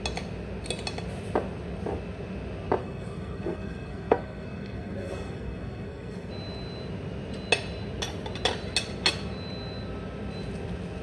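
Metal knife and fork clinking and scraping on a ceramic plate while cutting up sausage and bacon: scattered single clinks, then a quick run of louder clinks about seven seconds in. A steady low restaurant hum runs underneath.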